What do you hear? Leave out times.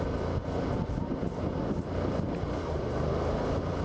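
Boat's Mud Buddy surface-drive mud motor running hard at speed, heard close up, with a loud hiss of spray from the prop's rooster tail over a steady engine drone.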